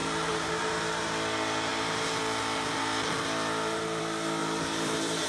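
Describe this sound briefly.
Holden Commodore wagon's engine held at high revs through a burnout, with the rear tyres spinning and squealing on the pad.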